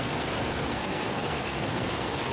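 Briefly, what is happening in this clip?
Heavy rain falling in a steady downpour on metal roofs, trees and a wet paved yard.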